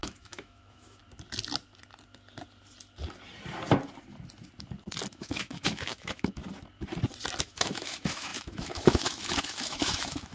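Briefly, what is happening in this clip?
Packaging being torn open and crinkled by hand, with scattered clicks and taps.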